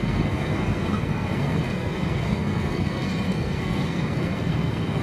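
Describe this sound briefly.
Freight train of bogie hopper wagons rolling steadily past.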